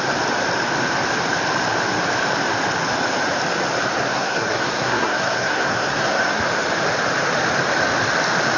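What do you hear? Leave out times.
Mountain creek rushing over small rapids: a steady, even noise of running water, with a steady high tone underneath.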